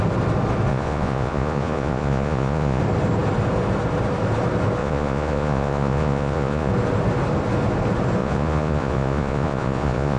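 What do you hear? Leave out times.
Steady cabin noise inside a Citroen Ami small electric car on the move on a wet road: constant road and tyre rumble with hiss and a faint steady whine.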